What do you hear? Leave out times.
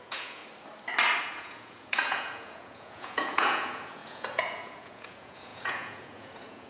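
Spiked floor shoes stepping across a wet floor coating: a sharp click as the spikes strike.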